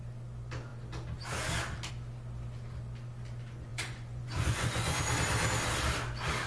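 Day bed assembly work: a couple of sharp knocks and short bursts of rasping noise, then a longer stretch of scraping, grinding noise lasting about two seconds, from a tool working on the bed's bolts and parts. A steady low hum runs underneath.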